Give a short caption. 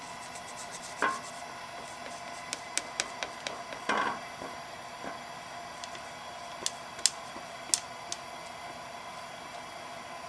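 Wooden chopsticks tapping and scraping against a metal frying pan, and the pan knocking as it is handled on the gas range, while eggs are stirred and folded into an omelette.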